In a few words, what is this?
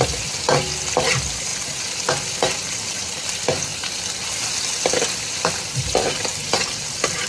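wok stir-frying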